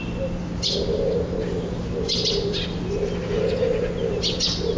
Sound effects > Animals
Subject : Recording birds in front of my residency. Focusing on a small one about 10m away, he's the loudest peaks in the recording. Date YMD : 2025 July 02 06h15 Location : Albi 81000 Tarn Occitanie France. Sennheiser MKE600 with stock windcover P48, no filter. Weather : Small wind/breeze of air, grey sky 22° 84% humidity. Processing : Trimmed in Audacity. Notes : Tips : With the handheld nature of it all. You may want to add a HPF even if only 30-40hz.
Sennheiser, 81000, Single-mic-mono, France, Shotgun-mic, Shotgun-microphone, MKE600, July, Tarn, MKE-600, Hypercardioid, Tascam, morning, Occitanie, Albi, Bird, FR-AV2, City